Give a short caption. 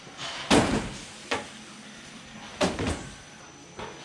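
ATV engine running steadily.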